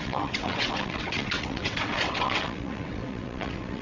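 Plastic MRE pouch and its heater bag crinkling and rustling in the hands as the hot pouch is pulled out. It is a quick run of crackles that thins out after about two and a half seconds.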